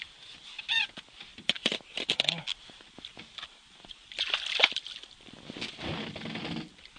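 Clicks and rustling of winter clothing and a short ice-fishing rod as a perch is struck and lifted out through the ice hole, with a short pitched call about a second in.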